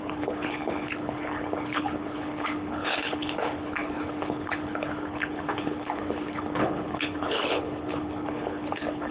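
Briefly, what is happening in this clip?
Close-up eating sounds of a person biting and chewing a soft boiled vegetable and rice: irregular wet mouth clicks and smacks, a few of them louder. A steady low hum runs underneath.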